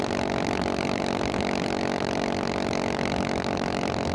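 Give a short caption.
Husqvarna 701 Supermoto's single-cylinder four-stroke engine running through a Wings aftermarket exhaust at a steady highway cruise. The engine note holds steady.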